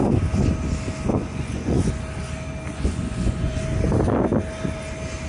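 Airbus A350-1000's Rolls-Royce Trent XWB jet engines running at low taxi power, a steady rumble with a thin whine in the middle. Wind buffets the microphone in gusts, loudest at the start and about three and a half seconds in.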